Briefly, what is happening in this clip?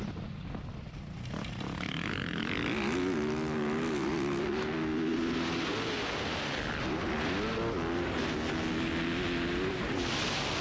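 2021 Yamaha YZ250F's 250 cc four-stroke single-cylinder engine revving hard under race throttle, its pitch climbing through the gears and falling back again and again.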